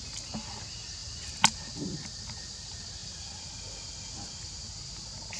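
Steady high-pitched chorus of insects, with a few faint clicks and one sharper click about a second in.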